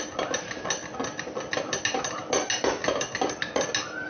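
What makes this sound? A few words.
teaspoon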